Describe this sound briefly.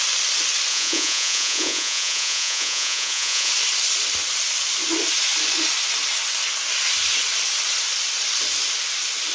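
Chicken breast pieces, just slid into hot oil in a pan, frying with a loud, steady sizzle.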